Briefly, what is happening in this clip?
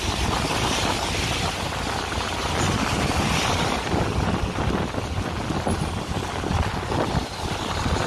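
Wind rushing over the microphone mixed with the steady rumble of a moving vehicle travelling along a rain-wet road.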